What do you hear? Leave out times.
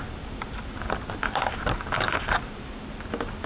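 Laminated letter pieces and pages of a workbook being handled and rearranged: a series of short rustles and clicks.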